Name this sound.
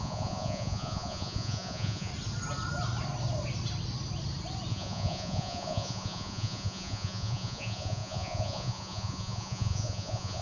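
bird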